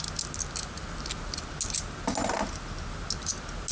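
Kennedy half dollars clicking against one another as they are slid off a stack in the hand and turned over one at a time: scattered light clicks, with a short louder clatter a little past halfway and a few more clicks near the end.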